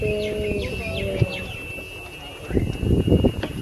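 Birds chirping in short, repeated falling calls over a steady, thin high tone. A low, held hum-like voice sounds in the first half, and there are a few knocks near the end.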